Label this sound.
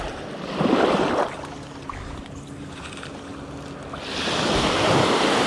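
ocean waves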